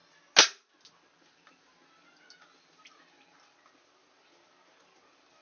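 A single sharp shot from a suppressor-fitted Caçadora PCP air pistol about half a second in, dying away quickly.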